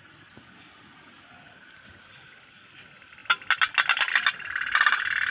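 Toy tin pop-pop steam boat's engine: quiet at first, then a string of sharp clicks a little over halfway through that turns into a fast, steady putter near the end.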